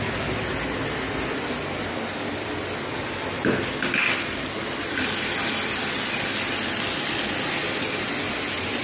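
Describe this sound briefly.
Tap water rushing at strong pressure from a bathtub spout and a bathroom sink faucet, in a steady stream, with the supply's pressure just restored by a repair.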